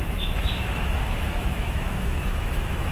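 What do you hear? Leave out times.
Steady low rumble of wind buffeting the microphone, rising and falling in level, with a few faint short high chirps scattered through it.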